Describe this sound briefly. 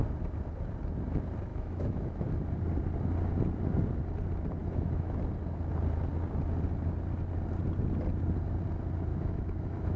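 BMW R1150GS sidecar rig's boxer twin running at a steady road speed up a gravel road, a constant low drone, with wind rushing over the microphone and a few faint knocks.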